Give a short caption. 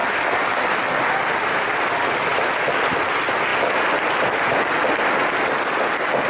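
A large audience applauding, steady and unbroken throughout: a long ovation.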